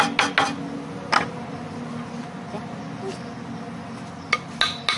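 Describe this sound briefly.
Hand saw cutting a wooden plank: two short runs of quick strokes, a few single knocks.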